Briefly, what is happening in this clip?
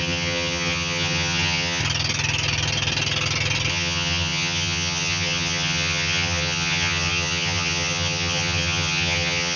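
Pumpboat engine running steadily, a constant low drone that does not change.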